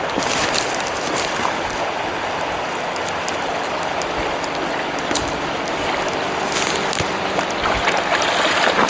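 Shallow braided river running over a shingle bed: a steady rushing of water. A single sharp click comes a little past six and a half seconds in.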